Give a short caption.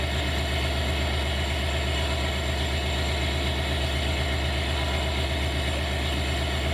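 Diesel locomotive engine idling steadily: a deep, even hum that holds the same pitch and level throughout.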